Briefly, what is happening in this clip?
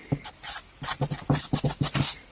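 Permanent marker scratching and squeaking across a sheet of paper in many short, irregular strokes as words are handwritten.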